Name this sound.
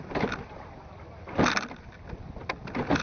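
water splashing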